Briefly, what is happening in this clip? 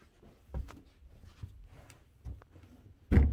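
Scattered knocks and bumps from handling and moving about.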